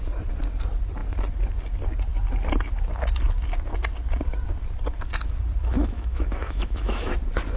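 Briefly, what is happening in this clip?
Close-miked biting and chewing of a crisp fried pastry roll with a sausage inside: many small crunches and mouth clicks scattered throughout, over a steady low hum.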